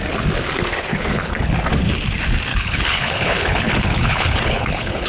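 Wind buffeting an action camera's microphone during a bike ride, a steady rushing noise with scattered clicks and knocks from the bike rattling over the ground.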